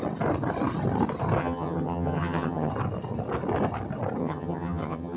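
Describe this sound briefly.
Motorcycle riding along a street: wind buffeting the phone's microphone over the running engine.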